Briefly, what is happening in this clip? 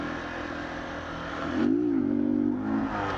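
2008 Honda CG 150 Titan's single-cylinder four-stroke engine, run without an air filter, pulling the moving bike.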